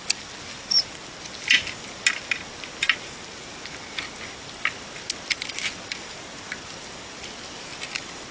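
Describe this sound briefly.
Knife and fork clinking and scraping against a roasting pan and plate while a roast turkey is carved: scattered sharp clicks at irregular times.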